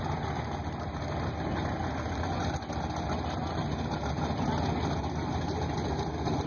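Drag race car's engine idling steadily at a low, even pitch.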